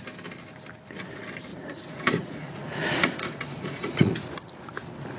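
Hands working a raw chicken on a metal rotisserie spit, pushing an onion into its cavity: scattered light clicks and knocks, a brief rustle about three seconds in and a soft thump about a second later.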